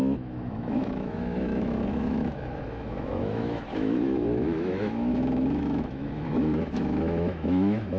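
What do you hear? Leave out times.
KTM EXC enduro motorcycle engine heard from on the bike, revving up and dropping back again and again as the rider accelerates and shifts along the trail.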